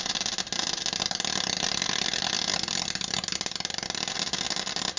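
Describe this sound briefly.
MIG wire-feed welder crackling and sputtering without a break as steel sheet is welded into a car's floor pan. It is run without shielding gas, which gives a poor weld.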